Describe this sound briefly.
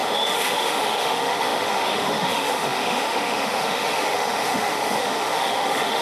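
Strong wind driving snow past a snow cave's entrance.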